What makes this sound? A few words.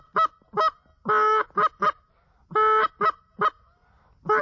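goose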